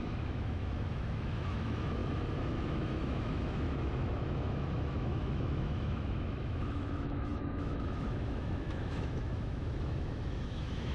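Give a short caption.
Steady vehicle noise: a continuous low rumble with no breaks.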